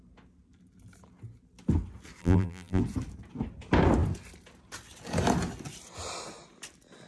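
Heavy metal transfer case (NP200) being handled and turned on a wooden workbench: a run of dull thunks and scrapes after a quiet start, the loudest thunk about three and a half seconds in.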